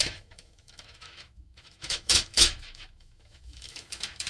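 Cardboard product box being opened and its packaging handled: a run of small clicks, scrapes and rustles, with two louder knocks a little over two seconds in.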